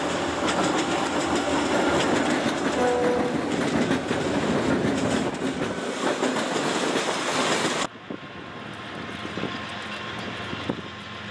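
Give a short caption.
A diesel-hauled freight train running past close by.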